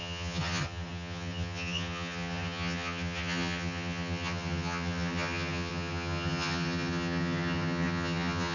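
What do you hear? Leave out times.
Hooves of a Thoroughbred gelding falling on a sand arena as it is ridden, heard as soft irregular beats over outdoor background noise.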